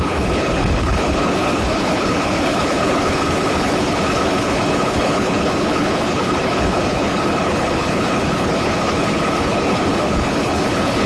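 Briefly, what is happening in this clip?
Power station generating machinery running, a loud steady drone with a constant high whine held over it.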